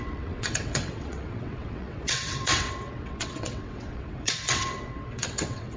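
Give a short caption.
Click-type torque wrench clicking as each lug nut reaches the 108 ft-lb setting.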